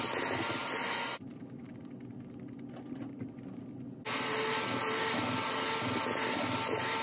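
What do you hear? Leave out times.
Electric hand mixer with twin wire beaters running at a steady speed, beating flour into an egg-and-sugar sponge cake batter in a glass bowl.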